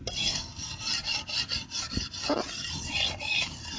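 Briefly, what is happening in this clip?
Metal spatula scraping and rubbing around the inside of a metal kadai in many quick strokes, spreading a thin coat of oil over the pan.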